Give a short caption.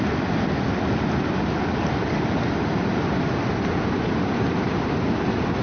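Steady rushing of the upper Niagara River rapids, whitewater pouring over rocks.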